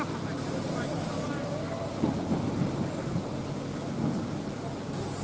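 Steady wind rumble on the microphone, with distant voices calling out faintly at the start and again a couple of seconds in.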